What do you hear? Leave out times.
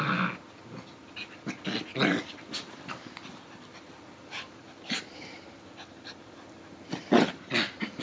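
Two small dogs, a Coton de Tulear and a Yorkie–Löwchen mix, play-growling and snarling as they wrestle.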